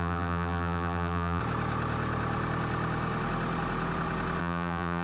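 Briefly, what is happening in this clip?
Turbocharged four-cylinder engine of a 1997 2G DSM running just after a start, its note shifting up and down in pitch a few times as it is driven slowly out of the garage.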